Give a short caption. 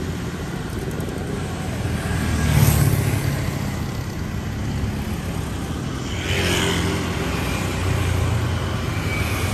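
Steady night street traffic of cars and motorbikes passing, with engines running and tyres on the road.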